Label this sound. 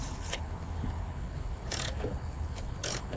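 log jack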